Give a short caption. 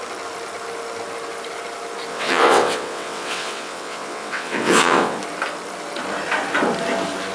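Doors of an old KONE hydraulic elevator moving and closing.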